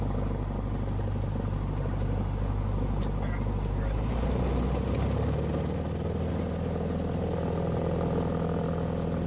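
Single-engine light aircraft's piston engine and propeller heard from inside the cockpit, running steadily, then speeding up to a higher pitch about halfway through as power is brought up on the runway.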